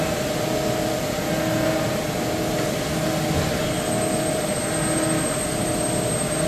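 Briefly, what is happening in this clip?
DMG Mori CLX 450 TC CNC lathe running: a steady machine hum with a regularly pulsing low tone, while the subspindle travels toward the main spindle.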